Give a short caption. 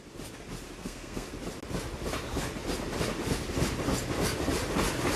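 A train running on rails with a rhythmic clickety-clack, growing steadily louder as it approaches.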